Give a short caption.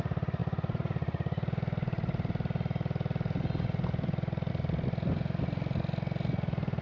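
Motorcycle engine running steadily at road speed, recorded from the moving bike.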